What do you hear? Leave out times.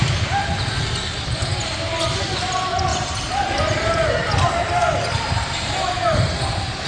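Basketball being dribbled on a hardwood gym floor during a game, with indistinct shouts and chatter from players and spectators echoing in a large hall.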